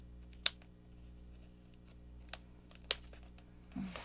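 Two sharp clicks about two and a half seconds apart, with a fainter one between, from hand work on a journal's paper signature, over a steady low hum.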